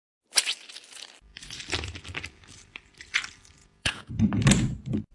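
Close handling noises from a small plastic dropper bottle: scattered light crinkling and small clicks as it is opened and squeezed, with a sharper click near the end.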